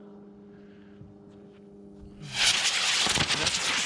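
A model rocket engine ignites about two and a half seconds in and burns with a loud, rushing hiss for nearly two seconds, then dies away.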